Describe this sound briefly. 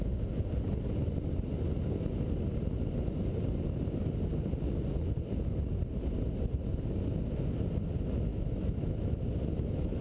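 Motorcycle cruising at a steady speed, heard from the bike itself: an even, low rumble of engine, tyre and wind noise, with wind buffeting the microphone and no change in pace.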